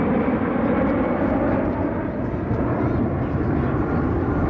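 Four-engine Airbus A340 jetliner climbing out overhead just after takeoff: steady, loud jet engine noise.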